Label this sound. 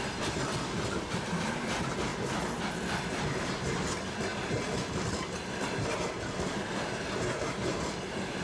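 freight train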